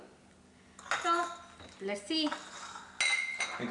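Stainless steel chopsticks clinking, with a sudden strike about three seconds in and another near the end, each ringing briefly with a bright metallic tone.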